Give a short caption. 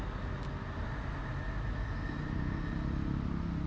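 Motor vehicle passing on a street.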